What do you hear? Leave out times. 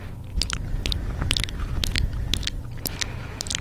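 Close-miked kisses and lip smacks pressed right against a Tascam handheld recorder's microphones.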